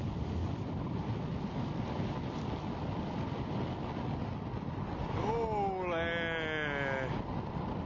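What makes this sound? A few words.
wind noise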